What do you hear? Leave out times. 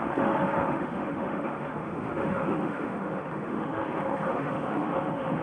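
Vittorazi Moster two-stroke paramotor engine and propeller droning steadily in cruise flight, with small swells in loudness.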